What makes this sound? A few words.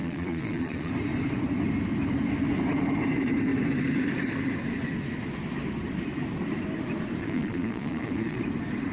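freight train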